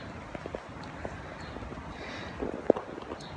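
Bicycle riding noise: a steady low rumble with scattered light clicks and rattles, and one sharper click a little after two and a half seconds in.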